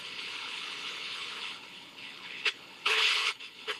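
Small FM radio receiver (an ICStation FM radio clock kit) hissing with static between stations as it is tuned across the band, broken about three seconds in by brief snatches of station audio.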